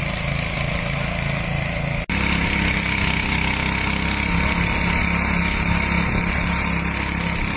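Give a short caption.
Small petrol engine of a radio-controlled tracked mower running steadily under load, struggling on a very steep slope as it cuts long grass.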